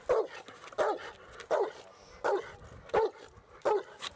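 Rottweiler barking at the protection-work helper in front of it: six loud barks spaced evenly about two-thirds of a second apart.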